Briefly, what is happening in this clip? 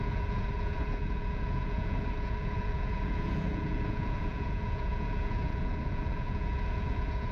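Triumph Thunderbird LT motorcycle's 1,700 cc parallel-twin engine running steadily on the move, mixed with a dense low rumble of wind and road noise. Its pitch holds level, with no revving or gear changes.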